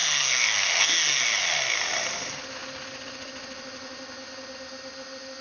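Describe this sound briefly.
Brushless RC motor driving a wheel through 3D-printed PETG gears and coupler under full torque from a standstill.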